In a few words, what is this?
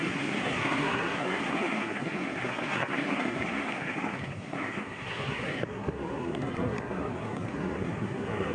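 ocean surf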